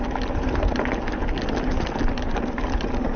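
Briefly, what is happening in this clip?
Mountain bike riding on a dirt trail: tyres rolling over the ground with scattered knocks and rattles from the bike.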